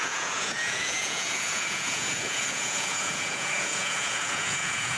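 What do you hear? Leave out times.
Airbus A319-111 jet airliner on its takeoff roll, its CFM56 turbofan engines at takeoff thrust.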